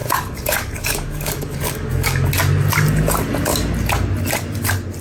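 Irregular sharp clicks and light knocks of kitchen handling while fish is being seasoned, with a low hum coming in about two seconds in.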